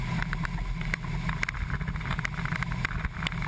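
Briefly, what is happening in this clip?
Flat-nose school bus's engine running steadily under load as the bus is driven on the race track, heard from inside the cabin as a constant loud, dense mechanical drone with no let-up.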